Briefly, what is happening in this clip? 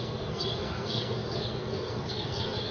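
Outdoor ambience.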